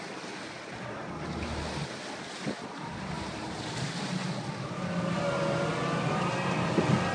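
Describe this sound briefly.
Outboard motor driving a RIB across choppy sea, with wind and rushing water.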